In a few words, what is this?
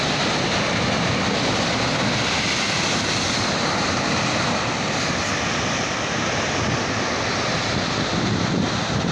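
ocean waves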